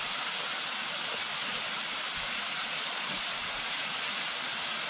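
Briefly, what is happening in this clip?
A cascading mountain waterfall spilling down stepped rock, making a steady, even rush of water.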